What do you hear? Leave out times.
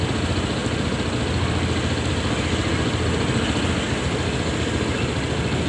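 Motor scooter engine idling steadily while the scooter stands still.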